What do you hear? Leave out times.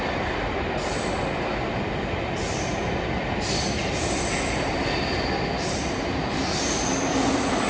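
Train running past at close range, a steady rumble that swells and eases.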